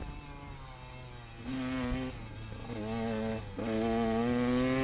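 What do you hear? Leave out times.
TM Racing 125 two-stroke dirt bike engine, recorded from a helmet camera, revving up and falling back again and again as the rider works the throttle along the trail.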